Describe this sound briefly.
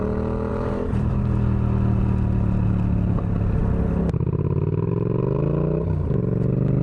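Yamaha XSR700's parallel-twin engine heard from the rider's seat while riding.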